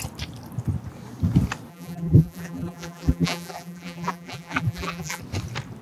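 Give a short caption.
Close-miked eating sounds.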